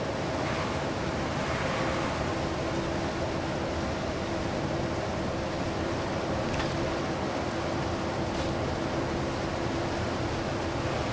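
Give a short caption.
Heard inside a Hino Selega HD coach driving through heavy rain: a steady hiss of rain and tyre spray over the drone of the diesel engine.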